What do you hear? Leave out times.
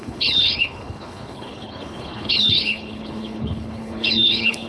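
Small songbirds calling.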